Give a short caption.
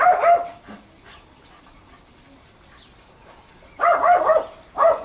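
A dog barking.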